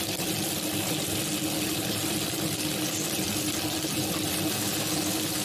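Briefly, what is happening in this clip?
Green beans, potato slices and fish frying in a kadai, a steady unbroken sizzle over a low steady hum.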